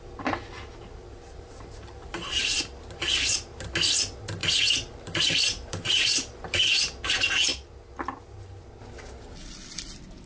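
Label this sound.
woodworking hand tool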